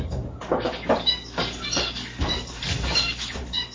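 Pet bird chirping in several short, high calls, with a few soft knocks from a cupboard being rummaged.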